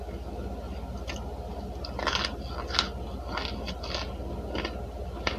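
A person chewing crisp, crunchy chunks close to the microphone: scattered sharp crunches, a few a second, mostly in the second half.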